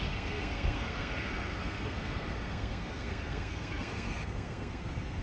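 Learjet 60XR business jet's engines running, a steady rushing jet noise that slowly eases, its higher hiss falling away about four and a half seconds in.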